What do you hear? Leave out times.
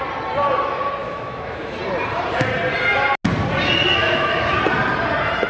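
Echoing gym noise during a children's basketball game: many overlapping voices of spectators and players calling out, with a basketball bouncing on the hardwood court.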